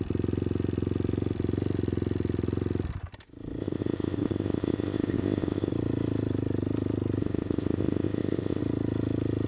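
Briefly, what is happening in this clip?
2009 Honda CRF250R's single-cylinder four-stroke engine running steadily while riding trail.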